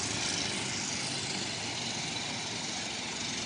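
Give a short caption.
Engine of a small rail track-inspection motor car running as it approaches and passes, mixed with road traffic.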